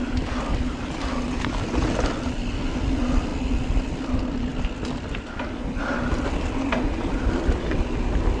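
Wind rumbling on the microphone and knobby tyres rolling fast over a dirt trail on a mountain bike, with scattered clicks and rattles from the bike over bumps and a steady low hum underneath.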